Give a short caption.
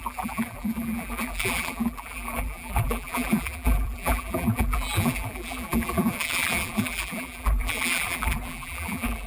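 A small sailing dinghy under way in a breeze: wind buffeting the boat-mounted microphone in gusts over the hiss of water along the hull, with occasional knocks.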